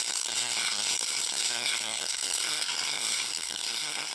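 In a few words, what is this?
MIG welding arc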